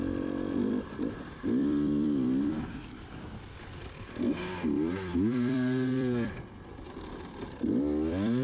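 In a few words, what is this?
motorcycle engine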